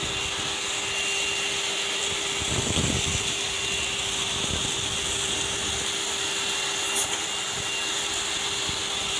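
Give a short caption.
Shop vacuum running steadily through a cyclone dust separator, sucking up sawdust and dirt from a tile floor: a constant motor hum and whine over the rush of air.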